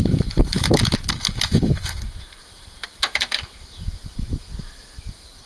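Thin plastic nursery cell pack crinkling and crackling as a bedding plant is squeezed out of it, for about two seconds. A shorter burst of crackles follows about three seconds in as the plant is set into loose potting soil.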